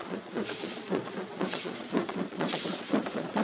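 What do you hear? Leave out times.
Steam locomotive Normandy, an LSWR B4 0-4-0 tank engine, working a train.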